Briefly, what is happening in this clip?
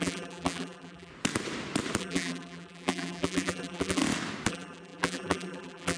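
Pangu Fireworks 'Colorful City' consumer firework cake firing.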